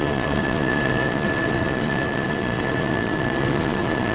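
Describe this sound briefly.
Tour helicopter in flight, heard from inside the cabin: a loud, steady drone with a constant high whine.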